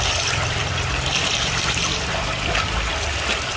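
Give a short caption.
Muddy, frothy rainwater running fast along a rocky channel: a steady rushing wash with a low rumble underneath.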